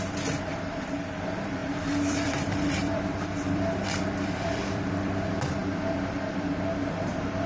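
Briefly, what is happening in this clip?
Steady machine hum with several held tones.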